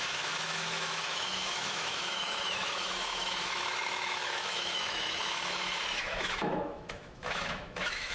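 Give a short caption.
Hand-held electric drill boring a half-inch hole through quarter-inch steel plate with a cobalt bit: a loud, steady grinding scrape, with the motor's pitch sagging and recovering under load.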